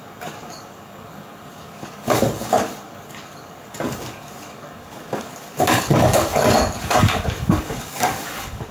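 A cardboard box scraping and knocking as a kitten scrambles in it and bats at its flap: two bumps about two and a half seconds in, then a busy run of rustles and thumps lasting about three seconds.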